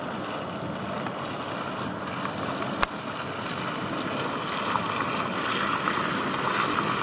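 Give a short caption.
Subaru Forester XT driving slowly through slushy mud, its engine and tyres heard as a steady rush that grows louder as the car comes closer.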